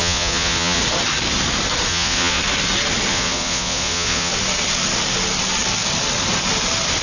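Mutton kebabs and chicken tikka sizzling on a barbecue grill: a steady hiss with light crackles, with wind rumbling on the microphone.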